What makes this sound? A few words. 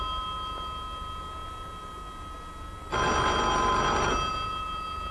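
telephone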